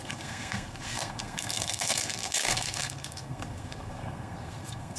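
Thin plastic trading-card packaging crinkling and crackling in the hands while baseball cards are handled. It comes as a run of short crackles, loudest about two and a half seconds in, then dies away.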